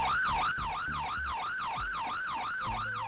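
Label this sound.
siren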